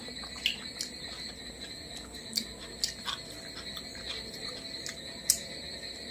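Fingers mixing rice and fried fish on a plate, with scattered sharp clicks and taps, over a steady high-pitched whine.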